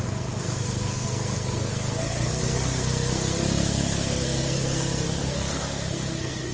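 A motor engine running steadily off-screen, a low hum that grows louder a couple of seconds in and eases again toward the end, over a steady hiss.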